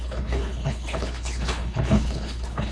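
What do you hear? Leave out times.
Several people chewing and crunching raw celery stalks, with quiet, scattered crunches over a steady low hum.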